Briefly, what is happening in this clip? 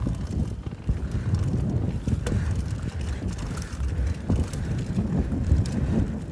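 Mountain bike riding over a bumpy dirt path: a low, uneven rumble of wind buffeting the microphone and tyres on dirt, with scattered knocks and rattles from the bike over bumps.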